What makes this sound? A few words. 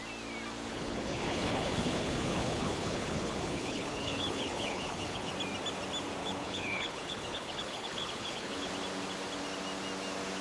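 ocean waves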